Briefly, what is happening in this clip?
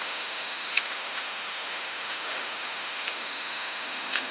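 Steady high-pitched insect chorus, with scattered sharp clicks heard over it.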